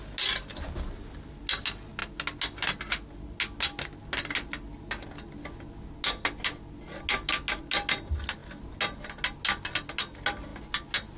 Metal rattling
A rattling sound of metal against metal. Can be used for equipment in movement, I used it for soldiers carrying metal weapons.
gear, weapons, movement, rattle, rattling, hitting, equipment